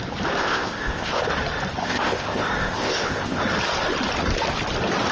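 Water sloshing and splashing in small irregular bursts as a dog swims a retrieved duck back through the water.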